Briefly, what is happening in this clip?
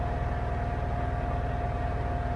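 Allis-Chalmers 917 Hydro garden tractor's engine running steadily while the tractor is driven, with a steady high whine over the engine note.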